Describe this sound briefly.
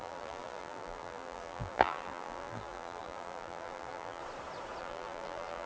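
Embraer ERJ-145 jet's two tail-mounted Rolls-Royce AE 3007 turbofans running up for takeoff.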